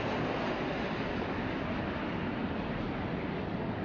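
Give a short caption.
Airliner engines.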